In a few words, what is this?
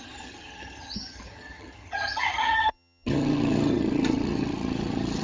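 rooster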